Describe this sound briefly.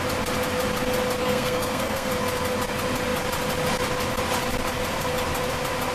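Electric train running along the track, heard from inside the train: a steady rumble of the wheels with a constant whine held at one pitch.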